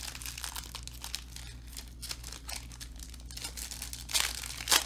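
Foil trading-card pack wrappers crinkling and tearing as packs are ripped open by hand, with two louder rips near the end.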